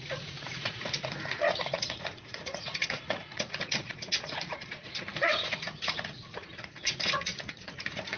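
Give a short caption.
Brahma hen pecking grain from a galvanised metal feeder: a quick, irregular run of sharp taps.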